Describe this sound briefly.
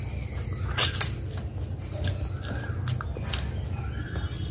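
Close-up eating sounds: wet mouth clicks and chewing, with fingers squishing rice and curry on a metal plate, over a steady low hum.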